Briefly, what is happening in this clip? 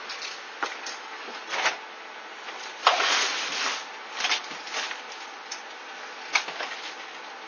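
Scattered knocks and clicks.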